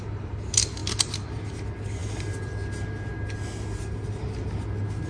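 A few light clicks from handling tools and brake line, about a second in, over a steady low hum.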